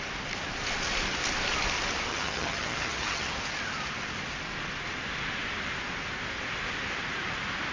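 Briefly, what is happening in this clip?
Steady rain falling.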